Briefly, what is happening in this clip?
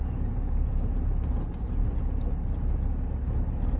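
Mercedes Vario expedition truck driving a gravel track: its diesel engine runs with a wavering note, and a low rumble from the rough surface takes over for a stretch.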